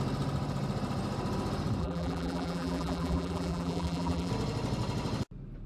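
Motorcycle engine running loudly close by, with a rapid steady thudding. It cuts off sharply near the end, leaving the quieter hum of a car driving, heard from inside the cabin.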